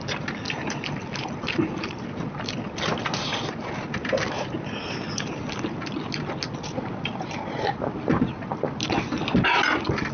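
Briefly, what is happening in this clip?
Close-miked eating by hand: a steady patter of small clicks and rustles from fingers working biryani rice on a foil tray, with chewing and lip smacks.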